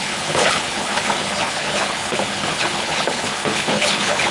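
Metal spoon stirring small fish through thick, wet flour batter in a plastic bowl: irregular squelches and clicks of the spoon against the bowl, the sharpest click about three and a half seconds in.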